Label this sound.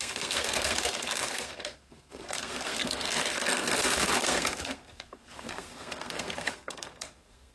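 tissue paper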